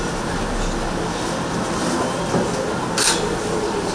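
Steady low indoor room noise with no clear event, and a brief soft hiss about three seconds in.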